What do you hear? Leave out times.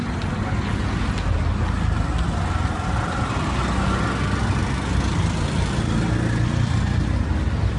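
Street traffic: auto-rickshaw and car engines running as they drive past, a steady mix of engine hum and road noise.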